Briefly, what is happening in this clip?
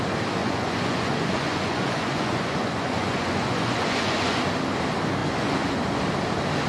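Rushing water in a rocky river.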